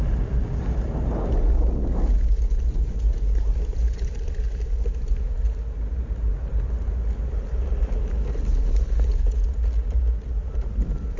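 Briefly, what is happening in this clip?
Backfire Ranger X2 all-terrain electric skateboard riding along: steady heavy wind rumble on the microphone over road noise from the wheels, swelling and easing.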